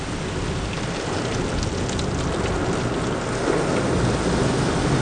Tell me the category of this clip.
Sound effects > Other mechanisms, engines, machines